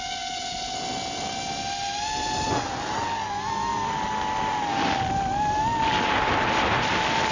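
A racing drone's motors whining at a steady high pitch that wavers slightly as it manoeuvres. Rushing noise surges in around two and a half, four and a half and five and a half to six and a half seconds in.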